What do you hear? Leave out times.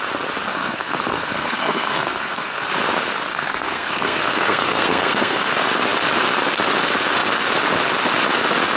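Klasek F250C Vulkán ground fountain firework burning, its spray of sparks giving a continuous hiss with fine crackling.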